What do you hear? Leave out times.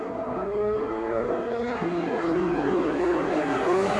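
Car engine accelerating.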